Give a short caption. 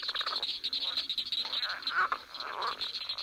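Leopard frog (Rana pipiens) mating calls.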